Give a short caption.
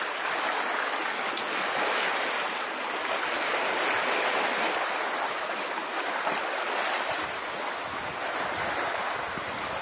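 Steady rush of sea water washing on the shore, swelling and easing slowly.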